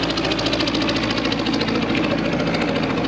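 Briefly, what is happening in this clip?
Training ship Yuge Maru passing close: a steady low engine drone with rushing water noise, growing gradually louder as the ship comes nearer.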